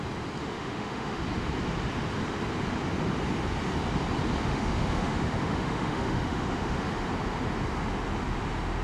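Surf breaking on an ocean beach, mixed with wind on the microphone: a steady rushing noise that grows a little louder about a second in.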